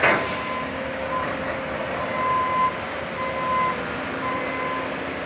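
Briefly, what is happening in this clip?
Three-axle tipper truck's diesel engine running steadily while it dumps a load of earth with the bed raised and creeps forward.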